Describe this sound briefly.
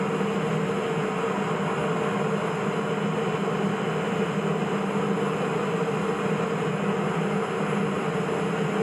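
Rolls-Royce 250 turboprop of a Cessna P210 Silver Eagle running with a steady drone, heard inside the cockpit.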